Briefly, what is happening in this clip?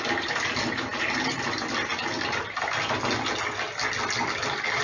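Hot water running steadily into a bathtub as it fills.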